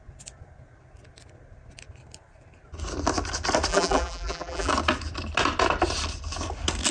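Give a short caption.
Printed paper wrapper being torn and peeled off a plastic toy capsule, crinkling in close-up, in short bursts.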